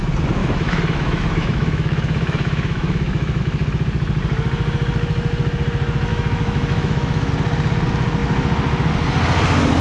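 Motorcycle engine running steadily while the bike moves slowly at about 25 km/h, with road noise.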